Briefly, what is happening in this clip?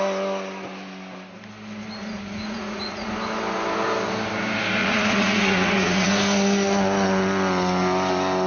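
Lada 2107 rally car's four-cylinder petrol engine run hard on a rally stage, its pitch climbing through each gear and dropping at the shifts. The sound comes in several separate passes that break off abruptly.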